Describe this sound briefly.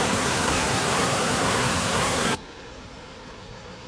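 Steady rush of water pouring over concrete spillways into a trout-farm raceway.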